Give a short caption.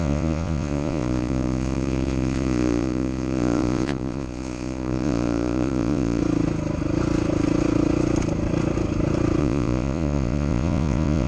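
Red Honda dirt bike engine running as it is ridden along a dirt trail, its pitch rising and falling with the throttle.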